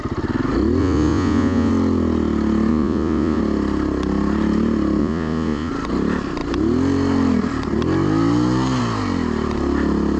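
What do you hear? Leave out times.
Enduro motorcycle engine revving up and down again and again, as on a rough climb, with scattered knocks.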